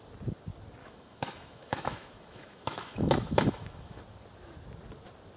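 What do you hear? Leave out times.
Paintball markers firing: scattered sharp pops.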